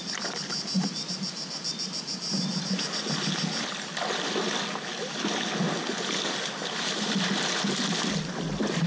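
Legs wading and splashing through shallow river water, starting about halfway through and getting louder near the end. In the first half, an insect chirps in a fast, even pulse, then fades.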